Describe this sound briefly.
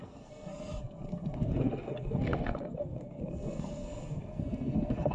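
Muffled underwater audio picked up by a submerged camera: water rumble with irregular gurgling surges of bubbles from scuba divers breathing, over a steady hum.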